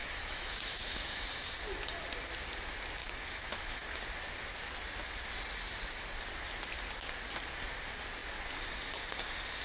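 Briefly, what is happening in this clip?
Outdoor ambience of insects chirping, with quick high ticks throughout.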